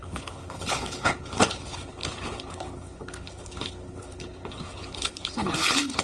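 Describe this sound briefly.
Cardboard shipping box being opened by hand: packing tape peeled and torn from the flaps, with crinkling and scraping of cardboard.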